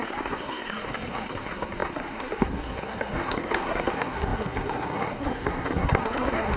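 Mountain bike rolling down a gravel road: tyres running over loose gravel with scattered small clicks and rattles from the bike. Wind on the microphone builds near the end as the bike picks up speed.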